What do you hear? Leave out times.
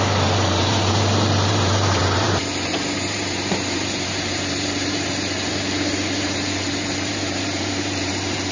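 Engines of a Wood-Mizer portable bandsaw sawmill and a log-loading tractor running steadily. The tone shifts abruptly several times.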